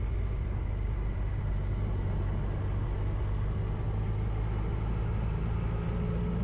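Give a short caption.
Triumph Tiger 1200's three-cylinder engine accelerating steadily with wind noise rushing past.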